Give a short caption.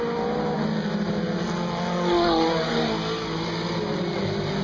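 Several mini stock race car engines running as the cars race through a turn, their pitch rising and falling.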